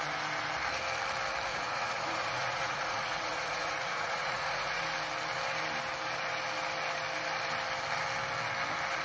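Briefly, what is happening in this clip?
Electric angle grinder running with an abrasive disc pressed against a rusty steel scissor blade, grinding off rust.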